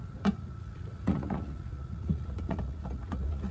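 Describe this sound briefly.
Sharp clicks and knocks of hand work on a snowmobile's plastic air box and its throttle-body boot clamps, as a screwdriver slides the clamps and the box is shifted by hand.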